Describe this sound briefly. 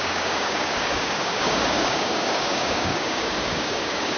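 Creek water pouring over a small, roughly three-foot waterfall and rushing through the rapids below it: a steady, even rush.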